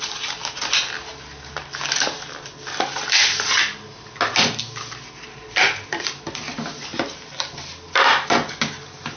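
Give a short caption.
A small cardboard retail box for a phone case being handled and opened, and the folio case and a paper insert being taken out: irregular sharp taps and clicks of cardboard and plastic, with some rustling of packaging.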